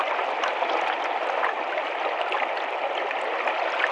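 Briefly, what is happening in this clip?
Small rocky stream rushing over stones close by: a steady flow of water with small splashes throughout.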